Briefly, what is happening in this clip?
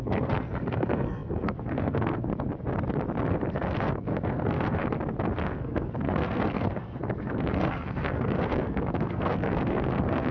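Wind buffeting the microphone: a loud, rough rumble that rises and falls unevenly in gusts.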